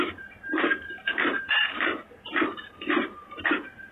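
Cutlery clinking and scraping against ceramic plates and bowls while eating, about eight short clinks roughly two a second, some with a brief ring.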